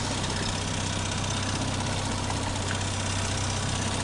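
Boat's outboard motor running at a steady low trolling idle, a constant low hum under a hiss of wind and water.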